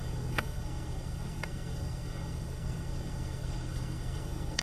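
Car idling, heard from inside the cabin: a steady low hum with a faint steady tone above it. Two faint clicks come in the first couple of seconds.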